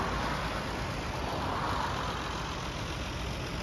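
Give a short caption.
A procession of tractors drives past one after another, their diesel engines running in a steady drone that swells as each one passes.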